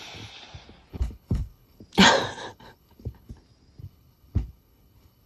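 Breathy exhales close to the microphone: a soft one at the start and a louder, longer one a little past one and a half seconds in, like a sigh, with a few soft low bumps of handling in between.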